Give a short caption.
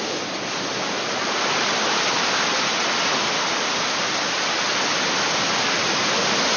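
Heavy ocean waves surging and washing in.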